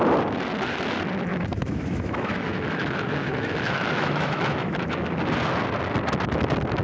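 Wind buffeting the phone's microphone on the open deck of a moving cruise ship, a steady loud rush with gusty crackles, strongest at the very start.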